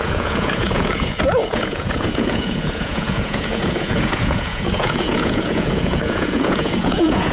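Mountain bike rolling fast down a dry dirt singletrack: tyres running over dirt and dry leaves and the bike rattling over bumps, with two louder clattering jolts carrying a short squeak, about a second in and again about six and a half seconds in.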